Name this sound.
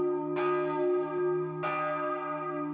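church bell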